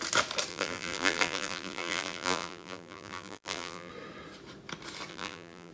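Shiny plastic wrapper of a Panini Contenders Fat Pack of football cards being torn open and crinkled, crackling densely for about four seconds, then fainter rustling as the pack and cards are handled.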